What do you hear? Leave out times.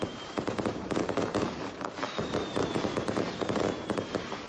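Ground fireworks crackling and popping nonstop in a dense, rapid stream.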